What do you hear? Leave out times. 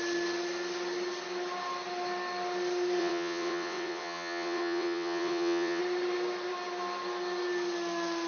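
Oreck XL Pro Plus upright vacuum cleaner running steadily with a motor whine over an airflow hiss, its pitch wavering slightly as it is pushed back and forth over carpet picking up debris.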